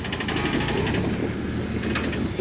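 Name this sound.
buggy engine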